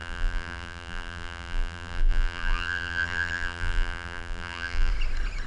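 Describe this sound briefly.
Wind rumbling on the microphone over sea water washing against the breakwater rocks, with several short, wavering high-pitched squeals coming and going.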